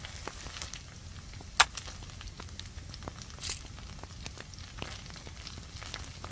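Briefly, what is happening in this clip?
A few sharp clicks and knocks.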